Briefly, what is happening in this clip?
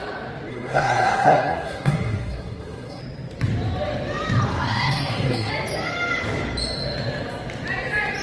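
Basketball bouncing on a hardwood gym floor during live play, with players' and spectators' voices and shouts echoing in a large gymnasium.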